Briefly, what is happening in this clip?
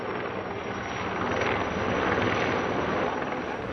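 Firefighting helicopters running overhead: steady rotor and engine noise with a thin, wavering high whine.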